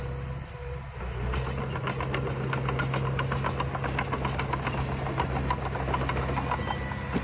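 Diesel engine of heavy construction equipment running steadily, with a quick run of sharp clicks and knocks through the middle; the engine gets louder briefly near the end.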